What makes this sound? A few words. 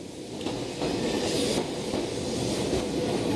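train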